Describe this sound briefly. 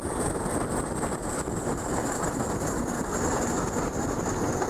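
A diesel-hauled train led by Class 40 locomotive D345 running through a tunnel, heard from an open coach window: a loud, steady running noise echoing off the tunnel walls.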